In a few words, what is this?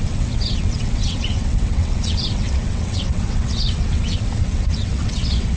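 bird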